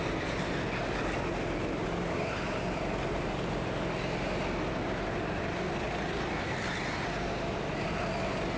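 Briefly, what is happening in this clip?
Onboard sound of a 6.5 hp single-cylinder kart engine running hard under racing load.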